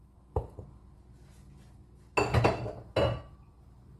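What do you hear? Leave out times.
Clinks and knocks against a glass mixing bowl as flour is tipped in from a plastic bowl.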